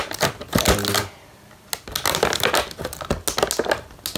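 Hard plastic Beyblade parts clicking and clattering as they are handled, in quick, irregular clicks with a short pause about two seconds in.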